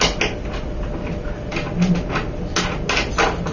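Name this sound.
office chair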